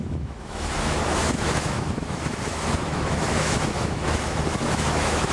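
Wind buffeting the microphone on a moving boat, over a steady low engine hum and the rush of water along the hull; the wind noise grows louder about half a second in.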